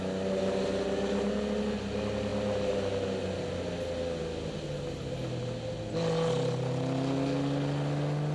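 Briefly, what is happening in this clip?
BMW E30 race car's inline-six engine heard from inside the cockpit under racing load, its revs rising and falling through the corners.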